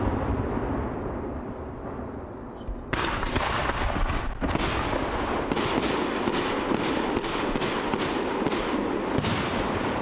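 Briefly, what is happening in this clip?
Fireworks display.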